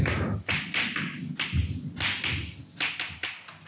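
Chalk writing on a chalkboard: about a dozen short, irregular taps and strokes as symbols are written.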